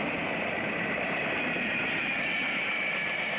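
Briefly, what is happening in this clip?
Freight train of covered hopper cars rolling past on steel wheels, with a high wheel squeal over the rumble.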